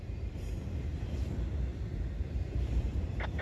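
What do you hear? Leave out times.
Freight train of autorack car carriers rolling past at close range: a steady low rumble of wheels on rail.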